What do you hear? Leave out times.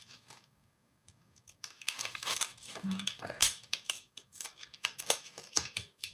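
Stiff cut pieces of plastic-bottle (PET) petals crackling and clicking as they are handled and fitted together on a wire.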